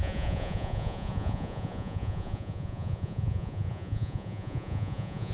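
A bird calling outdoors: short, high chirps that sweep downward, about ten of them at irregular intervals, over a steady low rumble.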